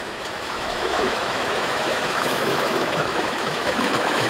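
Small sea waves washing and splashing against the rocks at the water's edge: a quiet, steady wash of water.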